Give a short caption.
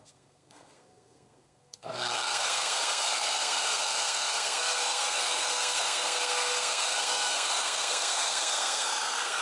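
Router cutting mortises in a red oak leg through a domino mortising jig.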